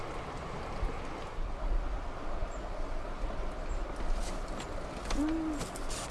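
Steady rural outdoor ambience with a light hiss. Light rustles and creaks from the bamboo slat platform come as someone shifts and sits up on it. About five seconds in there is one short low call that rises and falls in pitch.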